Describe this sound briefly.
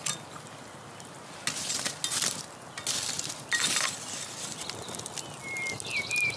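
Wood campfire crackling with scattered pops.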